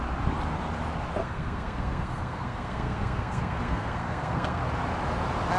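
Steady road traffic noise: cars driving past on a busy multi-lane road, an even rumble and tyre hiss without distinct events.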